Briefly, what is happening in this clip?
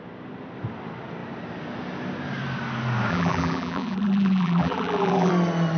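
Aston Martin Vantage GTE race car's 4.0-litre twin-turbo V8 running on track.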